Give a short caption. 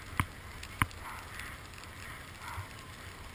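Skis sliding and scraping over packed snow.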